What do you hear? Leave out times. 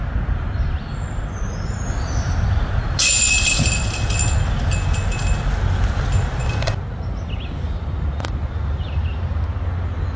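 A disc golf tee drive.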